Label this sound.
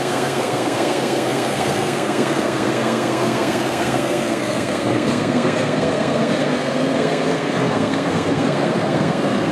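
race car engines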